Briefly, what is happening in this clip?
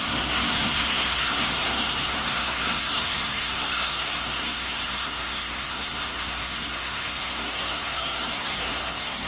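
Sawmill machinery running steadily, a powered saw and its engine cutting coconut timber.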